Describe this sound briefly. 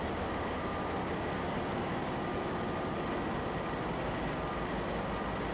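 GE 7FDM12 marine diesel engine running steadily in a ship's engine room: a loud, dense mechanical din with a steady high whine.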